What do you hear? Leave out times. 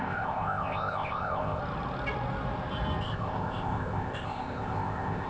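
Several fire truck sirens sounding together.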